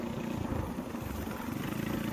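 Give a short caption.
Coleman gas minibike's small single-cylinder four-stroke engine running while riding, its pitch shifting up and down as the throttle is worked, with brief dips in speed here and there.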